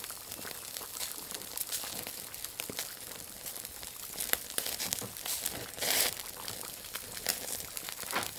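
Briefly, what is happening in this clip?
Meat and vegetables sizzling on a wire grill over glowing charcoal: a steady crackling hiss broken by sharper pops of spitting fat.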